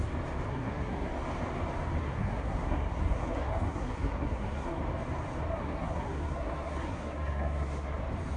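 Tobu 8000 series electric train standing still, its onboard equipment running with a steady hum and hiss.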